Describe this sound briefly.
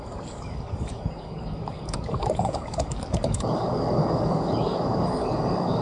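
Kayak on the water.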